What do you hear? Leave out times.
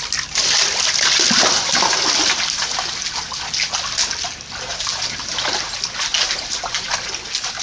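A dog splashing in shallow standing water, pawing and nosing at a rock on the bottom, in irregular bursts of splashes.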